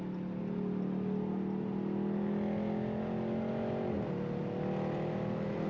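2022 Dodge Charger Scat Pack's 392 (6.4-litre) HEMI V8 accelerating hard in a full-throttle pull. Its pitch climbs steadily, drops with an upshift about three and a half seconds in, then climbs again.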